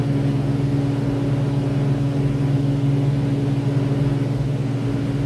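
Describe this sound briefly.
A steady low machine hum, unbroken throughout, with a few faint clicks.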